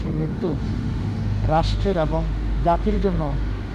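Mostly speech: a man's voice in short phrases with pauses between them, over a steady low background rumble.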